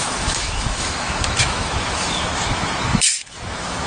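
Sharp clicks from a hydraulic tree trunk injector as its needle tip is seated in a drilled hole in the trunk and the dose begins: a few light clicks, then one loud, sharp click about three seconds in.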